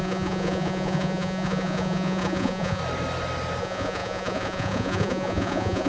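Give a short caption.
CNC flatbed cutting table's gantry drive motors whining as the cutting head moves over the sheet.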